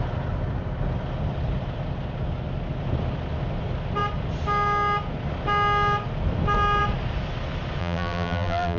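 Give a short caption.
Heavy truck diesel engines running steadily.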